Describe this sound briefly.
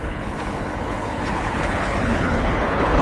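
A motor vehicle driving up.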